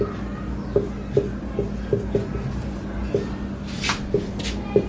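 Marker writing on a whiteboard: irregular short taps and strokes of the tip, with one longer hissy stroke about three and a half seconds in, over a steady low hum.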